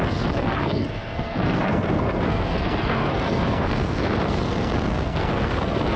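450cc dirt bike engine running under way, with wind buffeting the microphone; the sound dips briefly about a second in, then picks up again.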